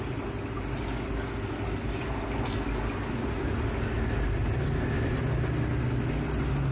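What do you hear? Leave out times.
Aquarium filter running.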